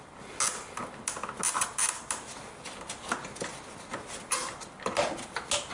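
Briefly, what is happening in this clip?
Irregular small plastic clicks and rattles from an electrical connector clip and the plastic air box being worked by hand, the clip stuck and not releasing easily.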